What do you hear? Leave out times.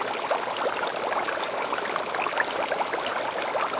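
Water in a home aquarium trickling and splashing steadily, many tiny splashes run together into an unbroken rush, the sound of the tank's water circulation.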